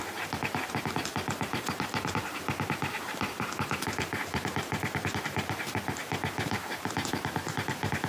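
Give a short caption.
Stylus tip tapping and scratching on an iPad screen fitted with a paper-like matte screen protector as someone handwrites.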